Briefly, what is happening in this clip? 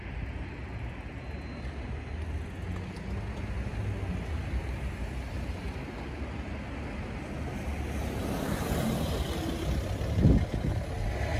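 Road traffic on a city street: cars driving past close by.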